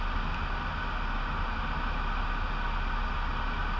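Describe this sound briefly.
Light aircraft's piston engine and propeller droning steadily, heard inside the cockpit.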